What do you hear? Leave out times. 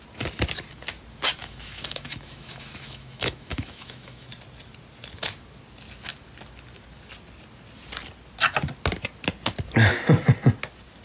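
Trading cards and packs being handled: scattered light clicks and short rustles.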